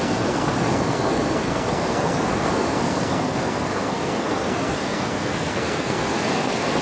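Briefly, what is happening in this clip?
Ocean surf breaking and washing up onto a sandy beach, a steady rush of waves. A few brief low buffets of wind hit the microphone along the way.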